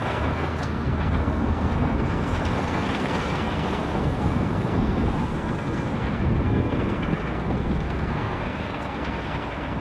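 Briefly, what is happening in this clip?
Large crawler bulldozer working.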